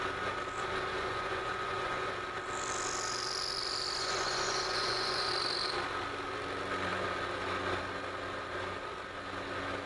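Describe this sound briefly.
Milling machine spindle running with an end mill roughing out a pocket in a metal plate: a steady whine throughout. Stretches of cutting noise come as the table is fed.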